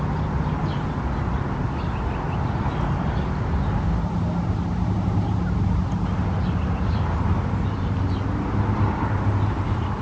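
Steady low rumble of distant motor traffic, with faint, short high peeps from ducklings now and then.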